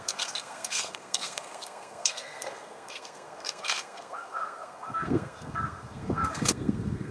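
Scattered sharp clicks and clinks, like camp cookware and utensils being handled, with a short honking call repeated about five times in quick succession late on.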